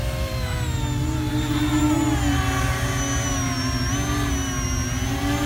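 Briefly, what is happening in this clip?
E-flite Convergence VTOL model plane's electric motors and propellers whining as it flies in low and sets down, the pitch wavering up and down with throttle.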